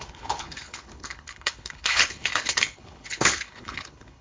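A MiniDisc and a Sony MZ-N710 MiniDisc Walkman being handled: a run of small hard-plastic clicks and crackles, busiest about two to three seconds in. A single sharp click comes about three and a half seconds in.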